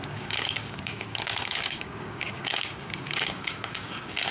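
Plastic Wolf Tooth (Skewb Star) twisty puzzle being turned by hand: short clusters of plastic clicks and clacks, about five turns roughly a second apart, as a move sequence is repeated.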